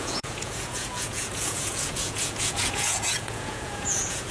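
Cleaver slicing through a raw pork joint on a wooden chopping block: quick, regular sawing strokes, about four a second, the blade rasping through meat and fat against the board.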